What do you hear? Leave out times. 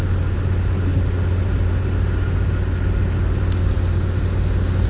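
Steady low drone of engine and tyre noise heard inside a car cruising at motorway speed.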